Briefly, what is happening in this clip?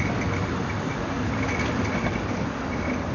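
LVS-86K-M articulated tram rolling along the track, its wheels rumbling and clicking on the rails and slowly fading as it pulls away.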